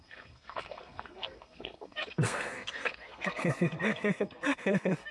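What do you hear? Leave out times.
A man laughing.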